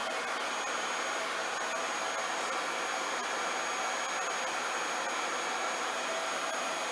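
RevAir reverse-air hair dryer running on low heat: a steady rush of air from its suction fan, with a thin high whine above it.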